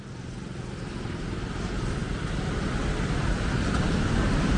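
City street traffic, a steady rumble of passing vehicles, fading in and growing louder over the first few seconds.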